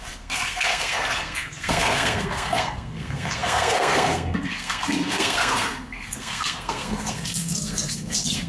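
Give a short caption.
Clothes being rinsed by hand in a bucket of water.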